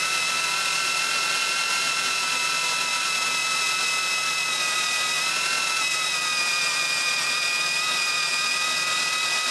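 A handheld power tool cutting through steel square tube. It gives a steady whine that sags a little in pitch about halfway through under the load, then cuts off near the end as the cut finishes.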